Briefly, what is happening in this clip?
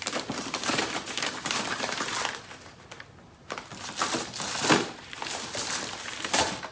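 Rummaging through a bin of craft supplies.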